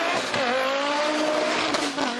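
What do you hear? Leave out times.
Hillclimb race cars accelerating hard out of a hairpin one after another, including a Lancia Delta Integrale. Their engines are revved high, and the pitch climbs and drops again at each gear change.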